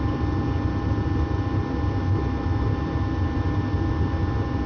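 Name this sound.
die-casting machine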